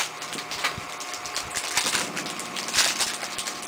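Hockey trading cards and their foil pack wrapper being handled: an irregular run of short rustles, crinkles and card clicks as cards are flipped through and a pack is opened.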